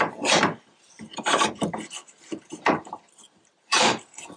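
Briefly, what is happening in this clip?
Irregular metal-on-metal knocks, clicks and scrapes as a turning gouge held in a sharpening jig is handled and seated on the bench grinder's jig arm.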